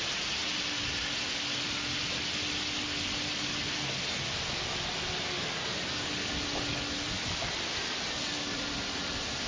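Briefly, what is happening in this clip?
Butter-and-masala mixture sizzling on a hot flat iron tawa.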